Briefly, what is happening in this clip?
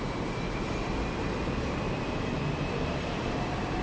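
Hong Kong double-decker electric tram running, heard from on board: a steady rumble.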